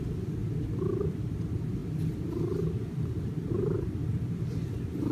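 Domestic cat purring steadily, a low pulsing rumble close to the microphone, with a brief louder noise near the end.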